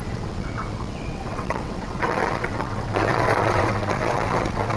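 White paper food bag rustling and crinkling as it is handled, starting about two seconds in and getting louder toward the middle.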